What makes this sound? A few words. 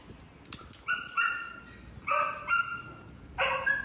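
dog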